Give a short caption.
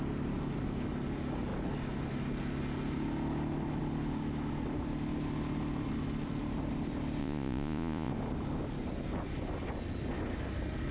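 Segway Snarler AT6 L ATV's 570 cc single-cylinder four-stroke engine running under way at a steady cruise. Its pitch sags and climbs again a few times as the throttle is eased off and reopened.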